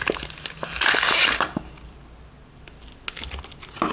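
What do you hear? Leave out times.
Foam beads and slime being tipped and squeezed out of thin plastic tubs onto a mound of slime, making crackly, crinkling, squelching handling noise.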